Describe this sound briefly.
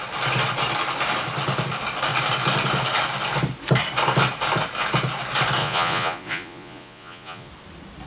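Small electric motor of a battery-powered spinning butterfly cat toy, whirring as it swings the butterfly around on its wire, with a few sharp knocks.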